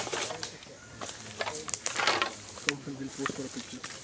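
A few people talking quietly, with scattered short rustles and crunches from feet and bodies moving through leaf litter and undergrowth.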